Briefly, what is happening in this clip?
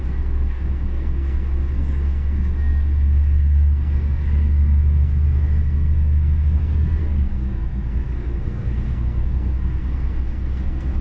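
Scania OmniCity CN94UB city bus engine heard from inside the cabin, running with a steady low rumble.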